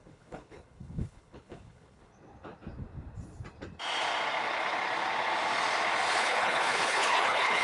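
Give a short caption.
Diesel railcar heard from an open carriage window.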